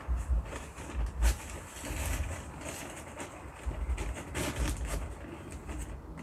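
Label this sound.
plastic bag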